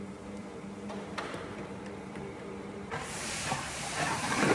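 Chopped onions, dried red chillies, curry leaves and tomato sauce frying in coconut oil in a large cooking pan, sizzling faintly over a steady low hum. About three seconds in, the sizzle turns suddenly loud and hissing as the mixture is stirred with a long ladle.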